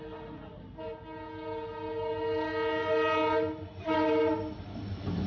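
Diesel locomotive's horn sounding a warning as it approaches a level crossing: a long blast that grows louder, a brief break, then a short blast. After that the locomotive passes close by with a low rumble.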